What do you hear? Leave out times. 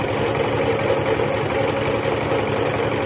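Light aircraft's propeller engine running steadily while the plane stands on the ground, a continuous even drone with no let-up.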